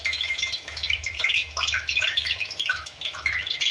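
Drops of besan (gram-flour) batter falling through a slotted spoon into hot oil, crackling and sizzling as the boondi fry.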